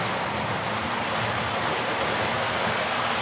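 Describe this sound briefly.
Model Class 43 HST trains running around a layout: a steady whirr and rumble of motors and wheels on the track.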